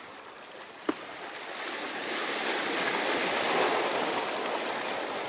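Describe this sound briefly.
Sea waves washing over and draining off shoreline rocks.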